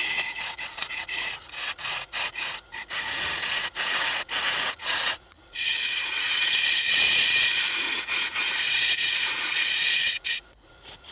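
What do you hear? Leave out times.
Carbide turning tool scraping the inside of a maple burl bowl spinning on a wood lathe, in short choppy cuts.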